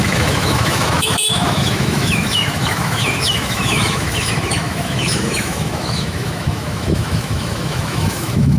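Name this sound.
street traffic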